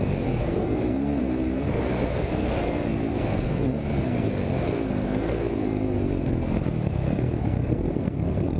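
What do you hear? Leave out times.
Motocross dirt bike engine revving hard and rolling off again and again as the rider accelerates, shifts and brakes around the track, heard close up from the rider's helmet.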